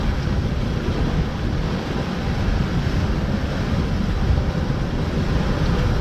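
Strong wind buffeting the microphone in a steady low rumble, over the rush of rough seas along a small sailing yacht's hull.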